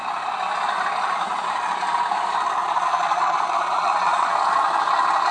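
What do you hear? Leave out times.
Model railway freight train of Hornby tank wagons running along the layout track. It makes a continuous mechanical running noise that rises and falls a little in loudness as it goes round.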